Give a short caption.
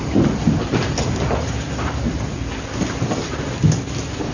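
A congregation getting to its feet.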